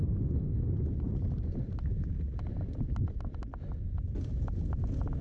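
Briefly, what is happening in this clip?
Mountain bike riding fast down a dirt trail: a steady wind rumble on the camera microphone and tyre noise over the dirt, with irregular clicks and knocks as the bike rattles over bumps.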